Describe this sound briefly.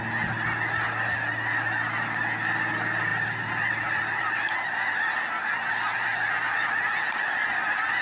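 A large flock of snow geese calling in flight.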